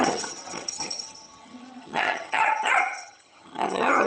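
Puppy barking at a pill bottle in play: one bark at the start, three quick barks near the middle, and another bark near the end.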